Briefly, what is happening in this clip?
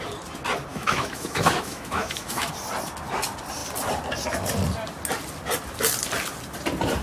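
A Rottweiler at play, breathing hard, with irregular clicks, scuffs and knocks of steps running through.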